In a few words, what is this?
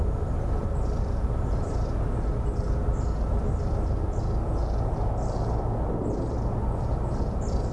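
ambient noise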